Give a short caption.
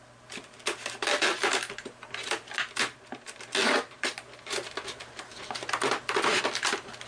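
Hands working inside an opened hoverboard chassis: irregular clicks, knocks and crinkling as the battery pack is pulled free of the double-sided tape holding it in.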